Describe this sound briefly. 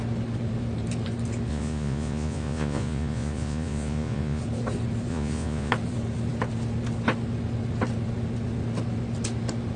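Steady low electrical hum.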